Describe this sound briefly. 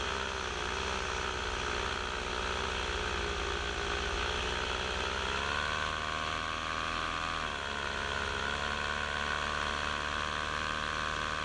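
Motor and propeller of a radio-controlled model aircraft in flight: a steady whine with several pitches.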